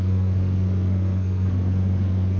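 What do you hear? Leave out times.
Steady drone of a light single-engine aircraft's engine and propeller in level cruise, heard inside the cockpit.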